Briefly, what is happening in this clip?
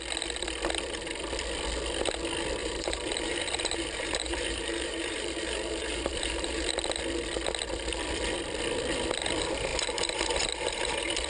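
Mountain bike ridden fast down a dry dirt trail: wind buffeting the camera microphone and the bike rattling and clattering over bumps, with the tyres running on loose dirt.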